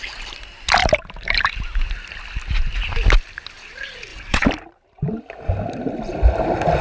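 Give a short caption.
Pool water splashing and sloshing around a waterproof camera as it moves in and out of the water, with several sharp clicks and knocks.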